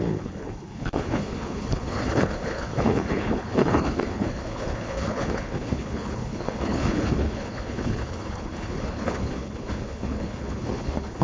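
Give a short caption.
Adventure motorcycle engine running at low speed off-road, its note rising and falling with the throttle over rough grassy ground, with a few sharp knocks from the bike jolting over bumps and some wind on the microphone.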